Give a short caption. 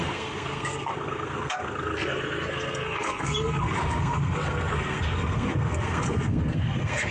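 John Deere 5050D tractor's three-cylinder diesel engine running steadily under load while pulling a two-bottom mouldboard plough through hard, dry soil.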